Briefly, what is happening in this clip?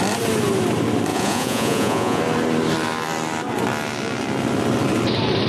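Several classic racing motorcycle engines running together, their pitches rising and falling as they are blipped.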